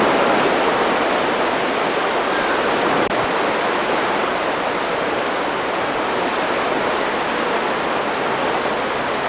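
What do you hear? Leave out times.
Water churning and rushing into a river lock chamber as the lock fills.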